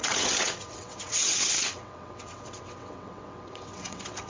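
A deck of playing cards riffle-shuffled twice in quick succession, each riffle a brisk, loud fluttering rattle of about half a second. A few faint card clicks follow near the end as the deck is handled.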